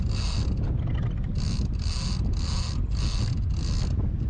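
Heavy offshore fishing reel whirring in short bursts, about one every half second with a brief pause near the start, as line is worked against a hooked fish. A steady rumble of wind and boat noise runs underneath.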